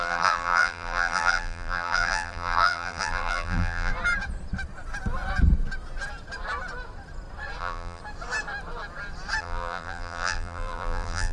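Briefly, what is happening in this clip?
A flock of geese honking, many calls overlapping without a break.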